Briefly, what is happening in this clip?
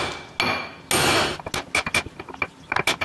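Hammer tapping a driver to seat a sealed ball bearing into a machined aluminium adapter housing. Sharp knocks with a brief metallic ring come one by one.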